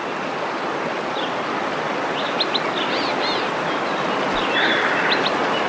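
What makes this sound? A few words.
stream and birds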